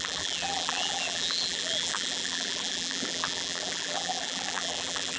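Outdoor tropical ambience: a steady high drone of insects with short bird chirps scattered through it, and a few faint clicks.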